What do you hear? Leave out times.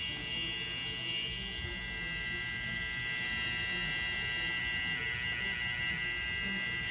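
Pen-style tattoo machine running with a steady electric buzz as it works on skin.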